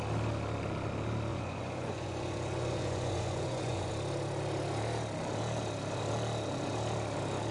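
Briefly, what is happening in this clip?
50 cc Yamaha scooter engine running steadily on natural gas (methane) instead of petrol.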